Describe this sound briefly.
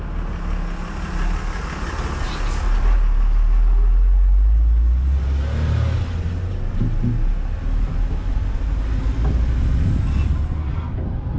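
Open-top Moke on the move: engine and road noise, with wind buffeting the microphone.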